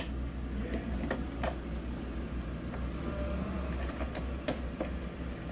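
Plastic clips of an HP all-in-one PC's front screen panel clicking and snapping as the panel is pried off its back housing with a flat spudger: several sharp clicks at irregular intervals.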